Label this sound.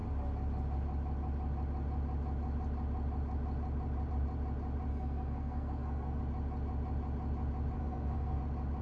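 bus engine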